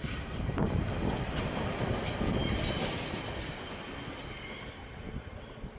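KiwiRail train rolling past, its wheels clacking sharply over rail joints near the start and about a second in, then a steady rumble that fades as the train draws away.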